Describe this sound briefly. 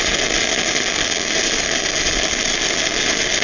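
MIG welding arc from a Sasuke MIG welder laying one continuous bead on thin steel box tubing.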